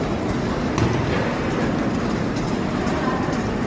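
Airport baggage carousel running: a steady rumbling clatter from its moving metal slats, with one sharp knock about a second in.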